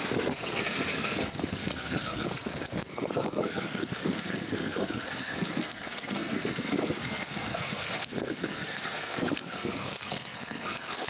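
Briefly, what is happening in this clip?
Electric motor and gearbox of an RC rock crawler whining as it drives over stones.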